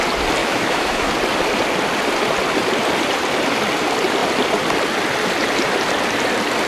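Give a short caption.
Small mountain creek flowing, a steady rush of water.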